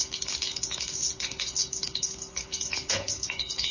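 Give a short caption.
Desi ghee heating in a stainless steel pot with a steady fine crackle, while a metal spoon stirs and scrapes against the pot.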